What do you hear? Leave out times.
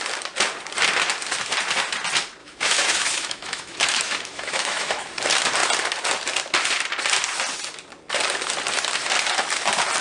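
Pink butcher paper crinkling and rustling as it is pulled over and folded tightly around a smoked brisket for the wrap.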